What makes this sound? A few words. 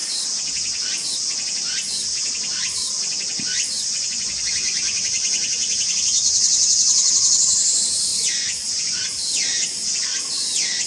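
insect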